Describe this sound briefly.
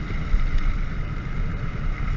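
Mountain bike rolling fast over a muddy dirt trail.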